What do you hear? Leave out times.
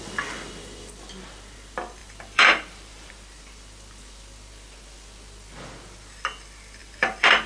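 China teacups and saucers clinking as they are set down from a tray onto a glass-topped table: a handful of sharp clinks.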